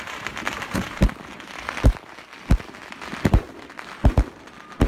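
Aerial firework shells bursting overhead: a run of sharp bangs, about nine in five seconds, some coming in quick pairs.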